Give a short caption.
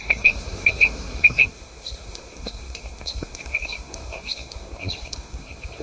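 Female quail calling.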